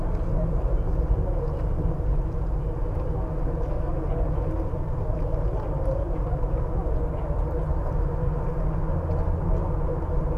Tallinn, Baltijaam railside fence - Tallinn, Baltijaam railside fence (recorded w/ kessu karu)
hidden sounds, resonance inside two sections of a metal fence along tracks at Tallinns main train station
Tallinn, Estonia